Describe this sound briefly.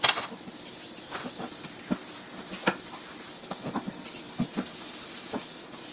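Dishes and metal kitchenware clinking and knocking as they are handled.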